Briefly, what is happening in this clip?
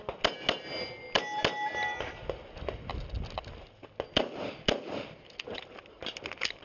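Beretta 92A1 9mm pistol firing a string of shots, mostly in quick pairs with pauses between groups. Steel targets ring briefly with a pinging tone after some hits.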